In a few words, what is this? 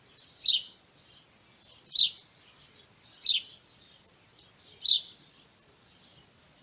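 marker pen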